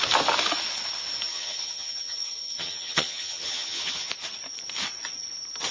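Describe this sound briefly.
Machete strikes on a green bamboo pole.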